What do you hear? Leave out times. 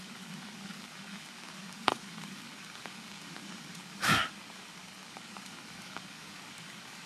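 Raindrops falling on wet leaves and ground: scattered sharp drops over a steady hiss, with a low steady hum underneath.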